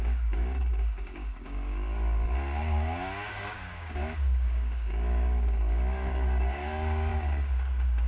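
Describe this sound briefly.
Dirt bike engine revving up and dropping off again and again as it is ridden hard along a trail, under heavy low wind rumble on the microphone. Loose rattles and knocks from the bike.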